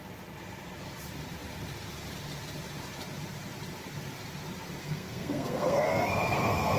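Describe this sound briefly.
Coreless winder for air bubble film running, with a steady mechanical drone.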